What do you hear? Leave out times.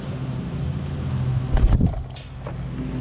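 Steady low mechanical hum.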